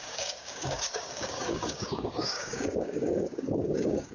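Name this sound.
wind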